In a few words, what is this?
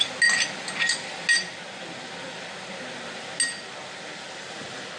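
spoon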